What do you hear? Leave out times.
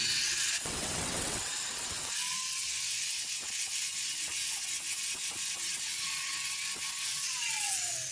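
A corded electric power tool is abrading the bare steel floor of a van: a loud grinding hiss over the motor's whine. The whine sags in pitch and recovers.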